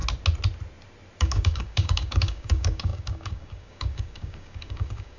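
Typing on a computer keyboard: a short run of keystrokes, a pause of about a second, then a longer run of keystrokes that stops shortly before the end.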